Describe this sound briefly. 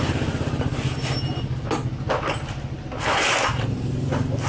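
An engine running steadily at idle, with a few short hissing noises.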